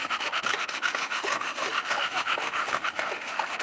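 An English bulldog lapping water from a plastic tub in a quick, steady run of wet laps.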